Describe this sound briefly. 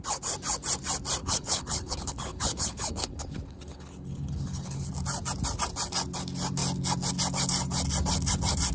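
Sand cloth rubbed back and forth by hand on a copper water pipe, a fast rhythmic scrubbing. It is cleaning paint and tarnish off the copper to get it ready for soldering.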